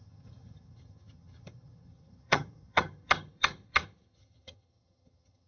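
Five quick hammer blows, about three a second, on a small wooden board held against a new oil seal, tapping it into the front-wheel hub of a 2005 Massey Ferguson 461 tractor.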